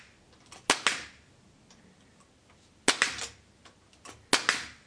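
Bostitch pneumatic brad nailer firing brads into a wooden runner: four sharp shots, one as it starts and the others about one, three and four and a half seconds in.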